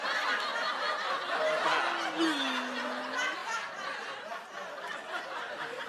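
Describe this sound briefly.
Sitcom laugh track.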